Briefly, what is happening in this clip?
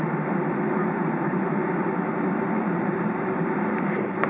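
Steady cabin noise inside a Boeing 757 taxiing on the ground: the jet engines at taxi idle together with the air-conditioning, an even hum and whoosh that does not change.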